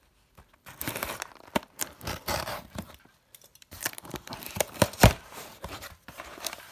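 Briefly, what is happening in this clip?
Scissors slitting the packing tape along the seam of a cardboard box: the tape tearing and the cardboard crackling and scraping in three bouts with short pauses between.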